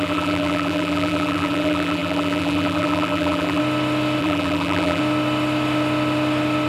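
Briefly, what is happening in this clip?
Flatbed tow truck running with a steady mechanical whine.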